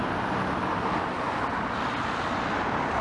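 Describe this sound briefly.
Road traffic.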